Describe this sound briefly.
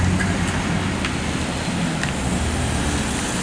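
Ford box ambulance's engine running as it pulls away past the microphone, its low hum fading.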